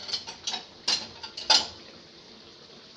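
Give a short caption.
Dishes and metal cutlery clinking and clattering in three short bouts, over a faint steady hiss.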